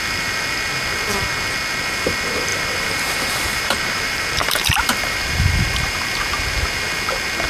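Steady high insect buzzing over calm water. About halfway through comes a short burst of sharp knocks, the paddle clattering against the plastic kayak, followed by a brief low rumble.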